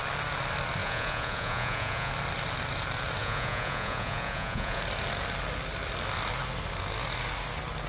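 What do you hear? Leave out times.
A vehicle engine idling steadily under a broad hiss of background noise.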